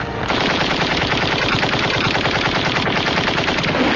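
Machine-gun fire: one long, rapid, continuous burst of shots that starts about half a second in.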